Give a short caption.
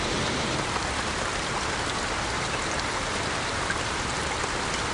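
Steady rain falling and splashing into puddles, a constant even hiss.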